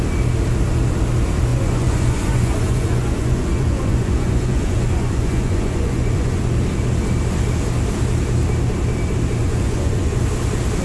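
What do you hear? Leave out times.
Harbour ferry's engine running steadily under way: a loud, even low drone with a fine rapid pulse, with a hiss of water and wind over it.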